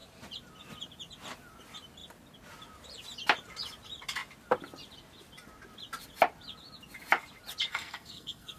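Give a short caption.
Kitchen knife chopping mushrooms on a wooden cutting board.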